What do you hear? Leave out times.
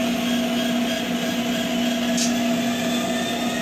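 Tsunami sound decoder in an N scale F59PHI model diesel locomotive playing the sound of its diesel engine running, through the model's tiny speaker.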